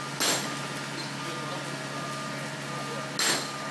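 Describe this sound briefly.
A mason's hammer striking a chisel against a block of building stone, dressing the rough quarried face into a rock face.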